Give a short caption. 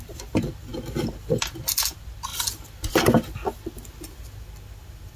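Hands working at a small metal bench vise holding an 18650 cell and nickel strip.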